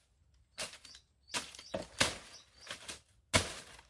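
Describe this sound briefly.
Several sudden rustling and cracking bursts as nipa palm shoots and dry fronds are handled and cut low on the plant.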